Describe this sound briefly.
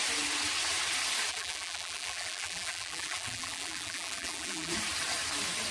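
Sliced red onions sizzling in hot oil in a wok on a gas burner, stirred now and then with a spatula, the sizzle slowly dying down.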